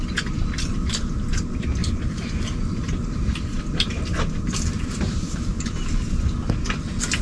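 People eating barbecued turkey wings and potatoes with their fingers: scattered small clicks and smacks of chewing and picking food off a plate, over a steady low hum.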